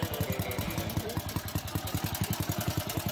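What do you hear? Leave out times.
Vintage motorcycle engine idling with a steady, even beat.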